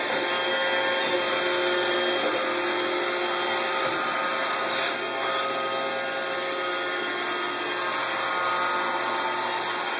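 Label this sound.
robot vacuum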